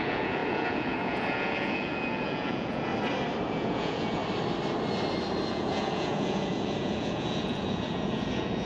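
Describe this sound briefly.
Twin jet engines of a Boeing 767-300 airliner at takeoff power.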